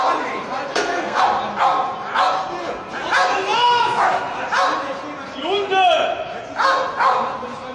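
Shouting voices from a crowd mixed with police dogs barking in short repeated bursts.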